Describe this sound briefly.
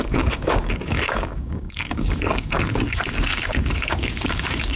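Close-miked chewing of soft rice cakes and wide pasta in a creamy spicy carbonara sauce: a dense, uneven run of wet mouth clicks and smacks.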